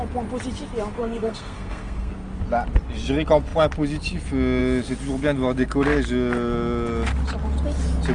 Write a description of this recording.
Interview d'Emmanuel qui travaille à la maintenance du pont